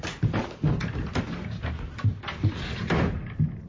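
Footsteps thudding on a wooden floor, a little over two a second, then a louder bang about three seconds in as a door is shut.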